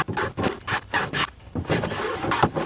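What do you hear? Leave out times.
A small hand plane shaving the edge of a laminated cedar paddle blank in quick repeated strokes.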